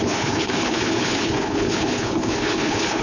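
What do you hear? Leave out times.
Paper towel rustling and crinkling with irregular crackles as a Moyu Aosu 4x4 cube wrapped in it is twisted and turned by hand, breaking in freshly applied DNM-37 lube. A steady low hum runs underneath.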